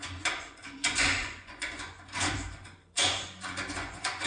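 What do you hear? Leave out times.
Foil impression lock pick rattling and clicking in a euro-profile lock cylinder as its grip handle is fitted onto the shaft and worked by hand: a string of short, irregular metal clicks.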